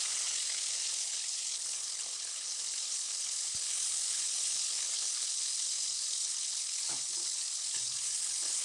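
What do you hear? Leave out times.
Carrot and capsicum pieces frying in hot oil in a karahi: a loud, steady sizzle.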